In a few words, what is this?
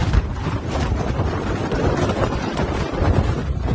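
wind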